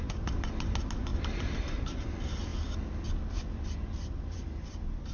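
Paintbrush strokes brushing a thinned PVA glue and water mix onto MDF to seal it: faint, irregular short swishes of the bristles on the board.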